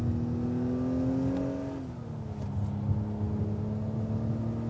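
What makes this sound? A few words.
car engine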